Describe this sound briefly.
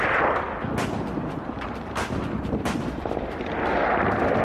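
Gunfire: rapid bursts of machine-gun fire mixed with single sharp shots.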